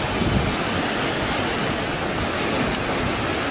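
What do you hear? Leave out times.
Tsunami surge churning through a harbour: a steady, loud rushing of turbulent water, with gusts of wind buffeting the microphone a few times.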